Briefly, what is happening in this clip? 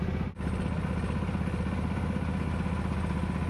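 Mini combine harvester's engine running steadily under load as it cuts paddy rice, with the clatter of its cutting and threshing gear.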